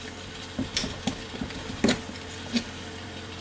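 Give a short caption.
Screwdriver prying and scraping at the cast aluminum housing of a dishwasher's electric motor: several sharp metal clinks and knocks.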